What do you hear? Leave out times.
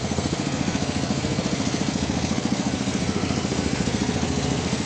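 Small wooden ferry boat's engine running steadily and loudly while the boat is underway, heard from on board.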